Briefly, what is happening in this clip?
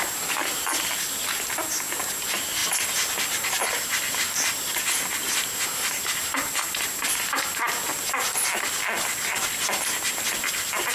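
Newborn chocolate Labrador puppies suckling at their mother: an irregular stream of short sucking smacks mixed with small squeaks and whimpers.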